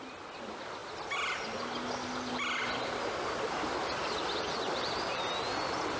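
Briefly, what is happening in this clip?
Many small birds chirping and calling over a steady rush of flowing river water, all faint.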